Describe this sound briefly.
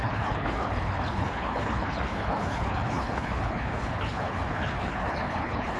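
Steady city traffic noise.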